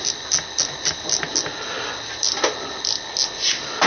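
Ratchet stop on a 0–1 inch micrometer's thimble clicking as the spindle closes on a 1 inch standard: a run of light clicks about four a second, pausing briefly about two seconds in. A louder knock of the instrument being handled comes near the end.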